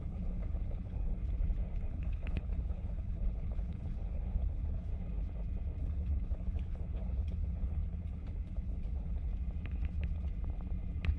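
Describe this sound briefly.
Inside an Airbus A320's cabin during the landing rollout: a steady low rumble of the wheels on the runway and the engines, with a faint high whine that drifts slightly lower as the airliner slows. A few knocks and rattles come through.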